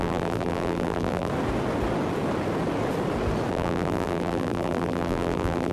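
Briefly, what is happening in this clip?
Steady, loud, even noise of a Eurostar light aircraft in flight: engine and rushing air heard from the cockpit, with no distinct engine note standing out.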